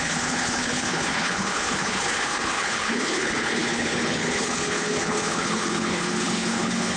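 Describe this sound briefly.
Outboard motor on a fish-and-ski boat running at low speed over loud wind and water noise.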